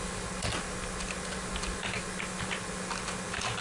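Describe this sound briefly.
Sparse keystrokes on a computer keyboard: single taps and a few short runs of clicks, spread unevenly, over a steady low hum.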